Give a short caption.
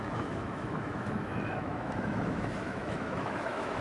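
Steady noise of a car driving, heard from inside the cabin: an even hiss of road and engine with some wind on the microphone.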